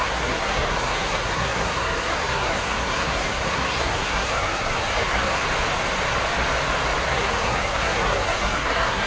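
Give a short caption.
Steady rain falling in a city: an even hiss with a low rumble underneath.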